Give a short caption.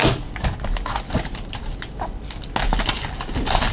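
Trading card packs being torn open and their wrappers crinkled, with irregular sharp clicks and rustles as the cards are handled.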